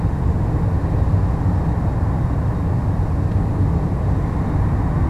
MInsk night drone from the 6th floor hotel room window
1 August 2015, 23:25